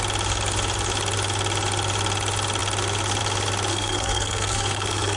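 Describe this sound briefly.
Steady mechanical hum with a low throb and several fixed tones, the running noise of the film transfer rig rather than the trains on screen, which were shot on silent Super 8 film.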